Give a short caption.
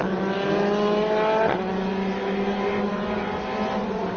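Formula Renault 2.0 single-seaters' two-litre four-cylinder engines accelerating hard. The pitch climbs through the gears.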